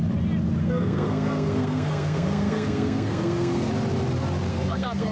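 Drag-racing car's engine running close by, loud and steady, its revs climbing slowly over a few seconds and then holding.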